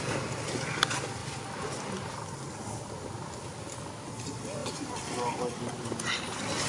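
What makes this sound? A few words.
voices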